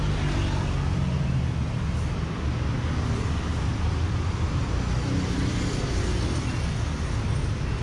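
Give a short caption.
Steady road traffic on a busy city road: engines of passing motor vehicles and tyre noise.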